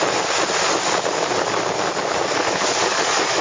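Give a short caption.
Motorboat under way: a steady, even rush of engine and water noise.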